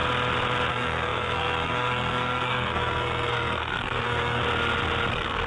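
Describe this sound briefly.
Honda CBR250RR's 250 cc inline-four engine running at high revs under racing load, heard from on board the bike. Its high pitch holds steady but dips and steps up and down a few times, over a constant rushing noise.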